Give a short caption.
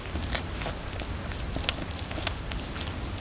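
Welsh springer spaniel bitch licking her newborn puppies as they nurse: many soft, wet clicks and smacks of tongue and mouths.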